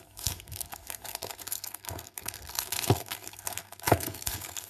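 Packaging crinkling and tearing as a boxed perfume kit is unwrapped by hand, with a couple of louder knocks about three and four seconds in.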